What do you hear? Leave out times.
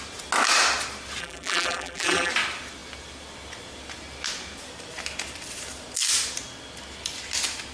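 Hands handling a new smartphone's packaging and accessories: short rustles and crinkles of plastic and cardboard with light plastic clicks. The sounds come at irregular intervals.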